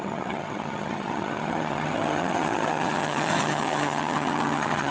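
Police SUV driving by in street traffic, its engine and tyre noise growing steadily louder and then cutting off suddenly near the end.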